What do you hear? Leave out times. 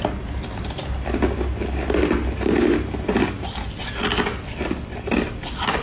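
Crushed ice being bitten and chewed, a dense run of sharp crunches.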